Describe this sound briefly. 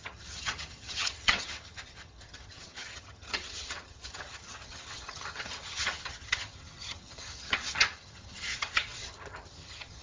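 Scattered small clicks, taps and rustles of hands handling gearbox parts on a workbench.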